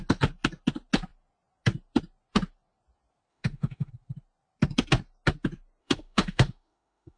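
Typing on a computer keyboard: quick runs of keystrokes with short pauses between them, entering a command at a command prompt and correcting a mistyped letter.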